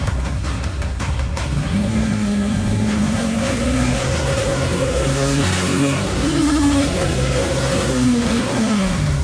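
1978 Kawasaki KZ400's parallel-twin engine revving up about two seconds in, held at high revs for several seconds, then dropping back near the end.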